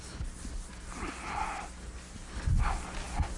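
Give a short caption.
Eraser swishing across a chalkboard in repeated strokes.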